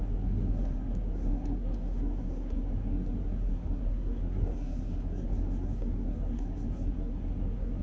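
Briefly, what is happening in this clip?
Off-road 4x4's engine running at low speed over a rough trail, a steady low rumble.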